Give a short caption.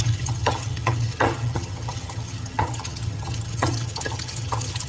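Tempering (tadka): chopped garlic, ginger, green chillies and a dry red chilli sizzling in hot ghee in a small pan, stirred with a steel spoon that clinks and scrapes against the pan several times. A steady low hum runs underneath.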